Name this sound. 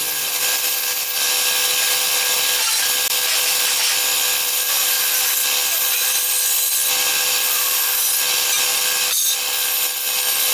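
spray gun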